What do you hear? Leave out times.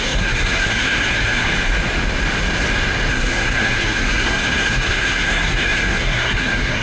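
Waves washing onto a shingle beach, a steady rushing with a constant high whine layered over it.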